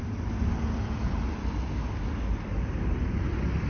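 Steady low rumble of distant road traffic across a car park, with wind buffeting the phone's microphone.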